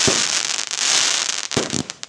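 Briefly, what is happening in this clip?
Galaktika 'Sochelnik' A7316 25-shot, 1.2-inch fireworks cake firing.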